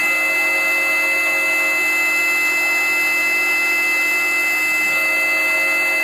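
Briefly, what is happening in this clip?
5-axis CNC milling machine's spindle whining at a steady high pitch as an end mill cuts a gear-toothed metal part.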